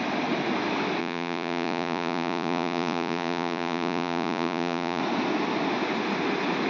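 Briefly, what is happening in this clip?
Swollen, muddy river in spate rushing over rocks and rapids: a steady, loud rush of water.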